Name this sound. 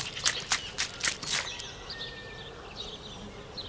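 cup tapping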